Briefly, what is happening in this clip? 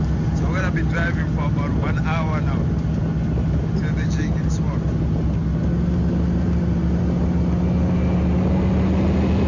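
Motorboat engine running loud and steady.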